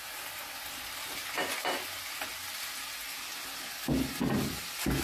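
Olive oil sizzling steadily in a frying pan with garlic and anchovies, with a couple of light utensil clicks near two seconds in and louder knocks about four and five seconds in, as tuna is spooned into the pan.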